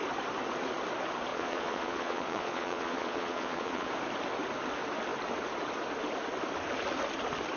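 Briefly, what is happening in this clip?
A shallow, muddy stream running steadily over rocks, swollen after heavy rain.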